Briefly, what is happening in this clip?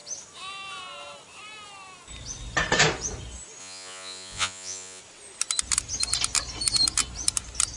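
Clicks and taps of small metal and plastic parts as a toy cultivator plough is fitted by hand to a mini tractor's spring-loaded hitch, over a low steady hum.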